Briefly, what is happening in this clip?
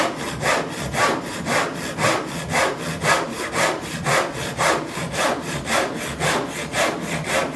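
Japanese double-edged ryoba saw cutting a small block of wood with its fine crosscut teeth, in quick, even strokes.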